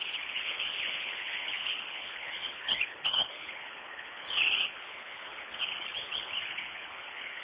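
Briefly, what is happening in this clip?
A continuous high-pitched chorus of birds chirping and twittering.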